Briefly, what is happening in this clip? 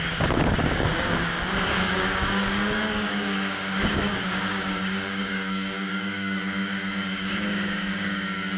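Multirotor drone's electric motors and propellers whining, heard from its onboard camera, the pitch rising and falling as the throttle changes in flight.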